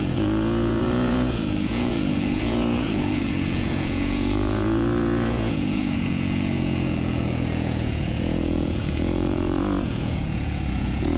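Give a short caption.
Off-road motorcycle engine running under a rider, its pitch rising and falling again and again as the throttle is opened and closed along the trail.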